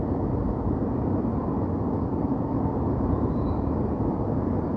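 Steady low rumble of city ambience: distant traffic noise, even and unbroken, with most of its weight in the low range.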